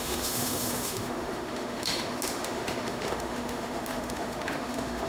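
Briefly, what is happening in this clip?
A pan of ground-beef picadillo in tomato sauce simmering, bubbling and popping steadily over a faint hum.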